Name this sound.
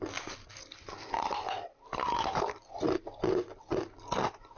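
chewing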